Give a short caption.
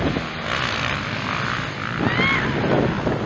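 Motocross bike engines revving hard as the bikes race on a dirt track. The pitch keeps rising and falling as riders open and close the throttle through corners, and at times more than one bike can be heard.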